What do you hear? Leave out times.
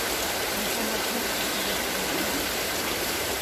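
Wooden water-lifting wheel (noria) turning, its buckets pouring and spilling water in a steady splashing and dripping rush.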